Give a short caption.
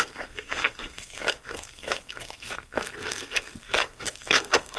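Close-miked chewing of a laver-wrapped kimbap roll filled with fermented herring.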